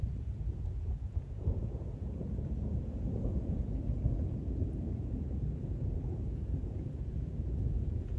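A long roll of thunder rumbling low and continuously, swelling about one and a half seconds in, with rain falling.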